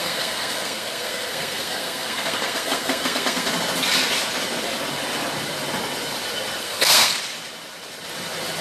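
Electric roller shutter door running, its side-mounted motor rolling the metal slats up onto the drum with a steady rattle, the door now moving freely after being unjammed. A single sharp bang about seven seconds in.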